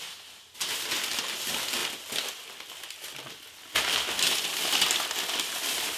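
Thin plastic grocery bag rustling and crinkling as it is lifted and rummaged through. The rustling starts about half a second in and grows louder about three and a half seconds in.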